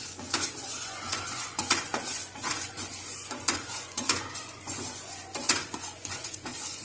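Wooden spatula stirring and scraping around a nonstick frying pan in repeated strokes, over a light sizzle of cumin, mustard seeds, chana dal and urad dal roasting in oil for a tempering.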